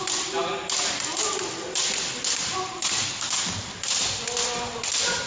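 Double dutch jump ropes, beaded plastic ropes, slapping the hardwood gym floor again and again as they are turned: a stream of sharp taps, two or three a second and unevenly spaced, from more than one pair of ropes.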